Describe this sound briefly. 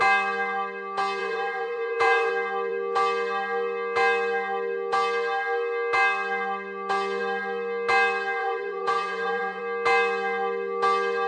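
The largest of three bronze church bells, cast by Rudolf Perner of Passau in 2009 (102 cm, 615 kg, tuned to g'), ringing alone.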